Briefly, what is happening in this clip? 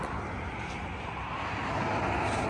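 Road traffic noise from vehicles on a highway.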